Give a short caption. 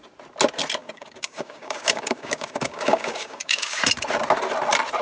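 Cardboard and plastic toy packaging being handled and opened by hand.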